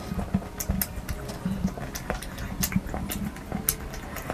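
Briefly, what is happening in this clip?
A person chewing and smacking French fries, with many irregular wet mouth clicks and soft low chewing thuds.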